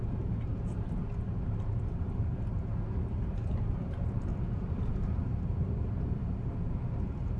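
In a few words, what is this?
train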